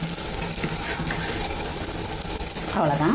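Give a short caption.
Egg-and-milk-soaked bread slices sizzling on a flat dosa griddle, with a metal spatula scraping and tapping on the pan as the slices are turned over.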